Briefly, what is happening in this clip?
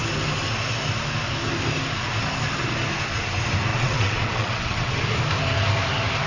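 Model railway trains running on the layout: a steady hum and rumble from the small electric locomotive motors and the wheels rolling on the track.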